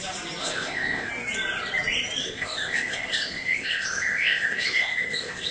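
Several caged white-rumped shamas (murai batu) singing at once against each other: overlapping loud whistles, rising and falling phrases and chirps, with a fast buzzy trill about two-thirds of the way in. Low crowd chatter runs underneath.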